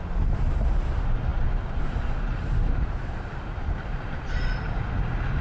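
Steam locomotive running slowly toward the listener, tender-first, with a low uneven rumble from its exhaust and motion.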